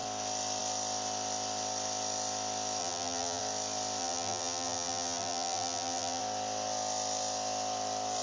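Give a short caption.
Magtopressor KW215 linear electric-drive air compressor running, a steady buzzing hum with many overtones as it pumps air into its 5-liter tank.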